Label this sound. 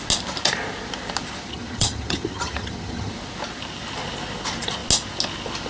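click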